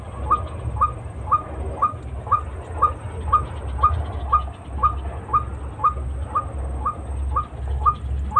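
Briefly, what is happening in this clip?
An animal call.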